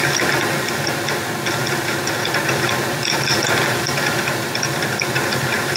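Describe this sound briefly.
A large group of djembe hand drums played together in a steady, even rhythm of many quick strokes.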